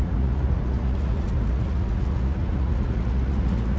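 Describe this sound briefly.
Loud, steady rumble inside a jet airliner's cabin during the landing rollout, just after touchdown with the wing spoilers raised.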